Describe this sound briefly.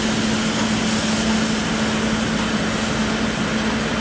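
Steady machine hum in a large hall: a constant low tone over an even hiss, unchanging throughout.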